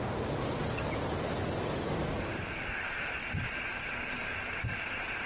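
An insect chirping in a fast, even rhythm of about four high-pitched pulses a second, starting about two seconds in over a steady low rumbling hiss. Two soft low thumps come in the second half.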